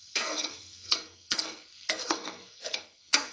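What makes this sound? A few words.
stirring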